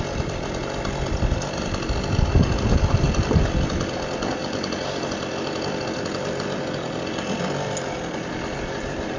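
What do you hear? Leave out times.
A chainsaw running steadily at idle up in the tree.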